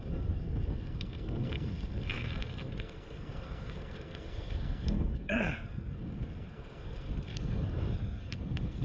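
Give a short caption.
Wind buffeting the action camera's microphone while riding a bicycle on asphalt, a steady rumble with scattered light ticks.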